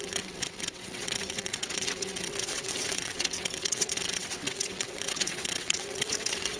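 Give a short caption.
Land Rover Series III running in a low gear over a rough stony track.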